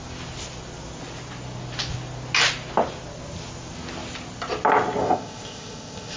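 Kitchen utensils knocking and clattering against a cooking pan: a couple of single knocks about two and a half and three seconds in, then a short burst of clatter around five seconds in.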